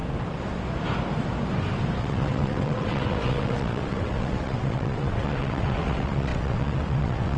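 Low drone of boat engines passing through the inlet, growing a little louder, with surf washing and wind buffeting the microphone.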